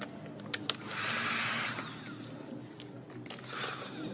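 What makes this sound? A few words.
heat gun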